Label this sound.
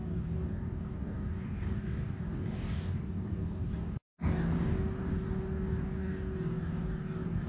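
engine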